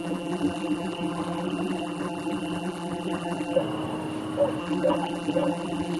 SBG, Roc Llarg - noche
Ambiente nocturno en el mirador de Roc Llarg, a unos 900m de altitud, con una de las vistas mas amplias de la plana de Vic.
Gurb, Spain